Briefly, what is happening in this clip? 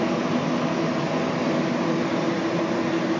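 Rubber-tyred Montreal Metro MPM-10 Azur train running at speed between stations, heard from inside the car: a steady rush of tyres and air with the hum of the traction motors, its pitch drifting slightly.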